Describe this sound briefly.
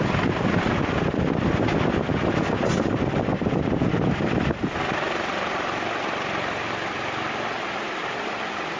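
Montgomery Ward Evergo Model E-3 industrial ceiling fan running at speed: a steady rush of air from the spinning blades over the motor's hum.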